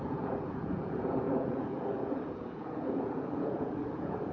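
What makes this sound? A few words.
jet engine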